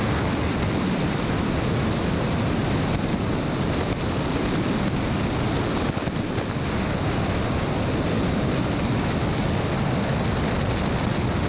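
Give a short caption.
Steady wind rush and road noise from a Toyota MR2 Mk2 driving at speed, picked up by a camera mounted outside the car, with wind on the microphone.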